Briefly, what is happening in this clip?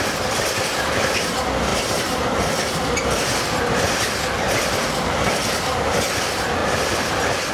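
A freight train draws near and passes close by.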